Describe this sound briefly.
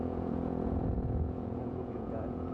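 Motorcycle engine running steadily at cruising speed, with heavy wind rumble on the microphone.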